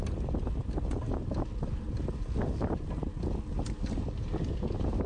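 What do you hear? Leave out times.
Wind buffeting the microphone on a moving mountain bike: a loud, steady low rumble, with frequent short knocks and rattles from the bike over rough trail.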